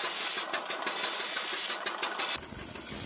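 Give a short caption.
Belt-driven abrasive grinding wheel grinding the teeth of a long saw blade: a harsh grinding hiss that breaks off and starts again over and over as the blade is moved from tooth to tooth.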